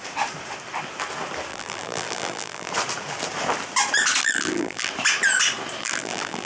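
Biewer terrier puppies squealing and yelping during rough play: a quick run of high-pitched squeaks, some bending in pitch, starting about three and a half seconds in and lasting about two seconds, over soft scuffling on a blanket.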